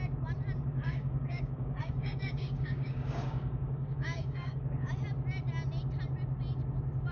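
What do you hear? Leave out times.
Steady low drone of a Nissan Xterra's engine and tyres at highway speed, heard inside the cabin.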